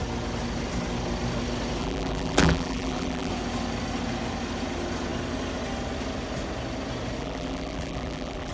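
Isuzu Giga tractor truck's diesel engine idling steadily, with a cab door slammed shut once about two seconds in.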